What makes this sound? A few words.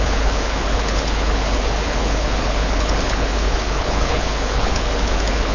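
computer mouse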